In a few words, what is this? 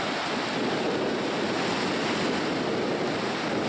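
ocean waves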